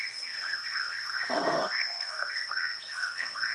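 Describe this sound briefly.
Birds chirping in long runs of rapid, repeated notes over a steady high-pitched tone.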